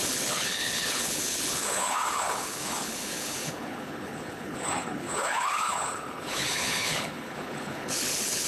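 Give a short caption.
Industrial pick-and-place robot arm's servo drives whining, rising and falling in pitch again and again as the arm moves.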